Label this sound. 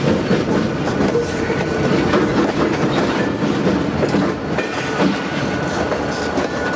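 freight train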